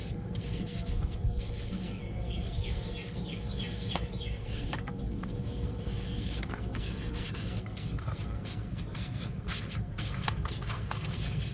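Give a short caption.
Small foam roller rubbing resin into fiberglass mat, wetting it out, in short soft scratchy strokes over a steady low rumble.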